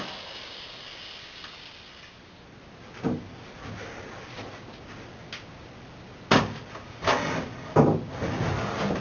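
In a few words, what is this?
wood handling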